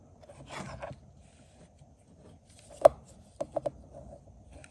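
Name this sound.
toy motor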